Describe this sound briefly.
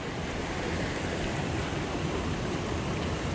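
Steady rush of flowing river water, an even hiss with no separate events.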